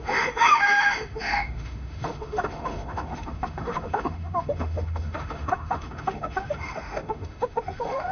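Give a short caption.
Ko Shamo bantam chickens clucking throughout.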